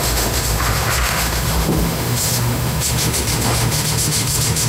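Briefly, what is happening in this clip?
Felt-tip marker scribbling back and forth on paper, faint rapid strokes in runs.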